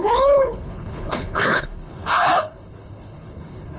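Two short meow-like cries, each rising then falling in pitch, the second longer, followed by two short breathy bursts.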